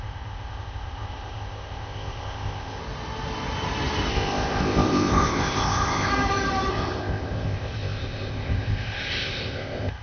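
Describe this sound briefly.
Diesel locomotive's horn sounding as the train approaches and passes.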